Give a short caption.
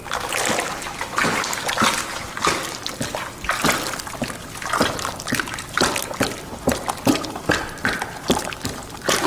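Liquid sloshing and swirling in a plastic tub as a wooden paddle stirs it round.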